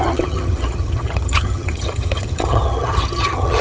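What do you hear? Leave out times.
Close-miked chewing and biting by a man eating beef tongue in rica-rica sauce with rice: irregular wet mouth clicks and smacks.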